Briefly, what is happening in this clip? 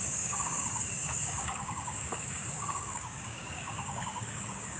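Steady high-pitched drone of an insect chorus.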